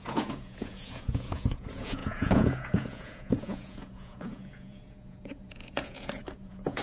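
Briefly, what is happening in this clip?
Handling noise from opening a cardboard trading-card box.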